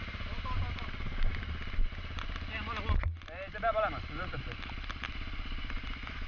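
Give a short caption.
KTM supermoto motorcycle engine idling, a steady low running sound.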